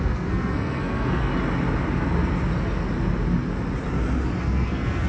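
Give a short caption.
Busy multi-lane city road traffic: a steady low rumble of buses, vans and cars passing.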